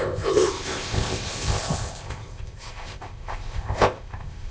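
Water running from a kitchen tap for about a second and a half, then stopping; a single sharp click about four seconds in.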